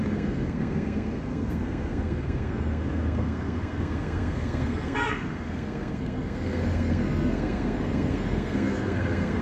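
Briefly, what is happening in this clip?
Steady road traffic noise from passing cars.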